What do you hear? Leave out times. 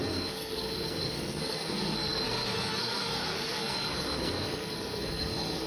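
Portable carpet extractor's vacuum (a Water Otter with an Air Hog vacuum booster) running steadily, sucking air through the floor wand on a dry pass over wet carpet. A steady rushing whine with a thin high tone.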